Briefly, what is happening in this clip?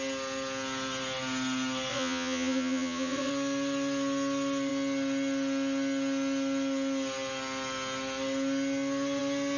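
The two-stroke twin of a 2016 Polaris Axys 800 snowmobile, fitted with a Jaws single pipe and its stock silencer, running under load on a dyno.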